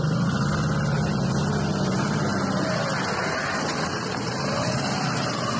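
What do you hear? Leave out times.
A car engine running, its pitch slowly rising and falling, with voices over it.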